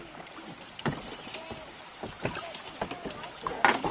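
Kayak paddle strokes and water splashing as a kayak glides in against a wooden dock, with a cluster of sharp knocks near the end as the paddle and hull meet the dock.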